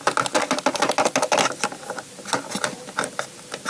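Quick run of small plastic clicks and taps as a toy figure and a toy phone are handled on a plastic playset. A sharp click opens it; the clicks come thick for about two seconds, then thin out.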